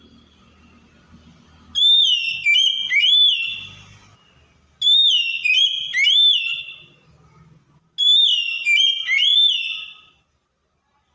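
Oriental magpie-robin singing: loud, clear whistled phrases of swooping and rising notes, the same phrase given three times with short pauses between.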